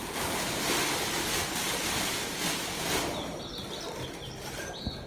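Thin plastic bags rustling and crinkling for about three seconds as they are handled, then fading; after that, faint short high-pitched chirps.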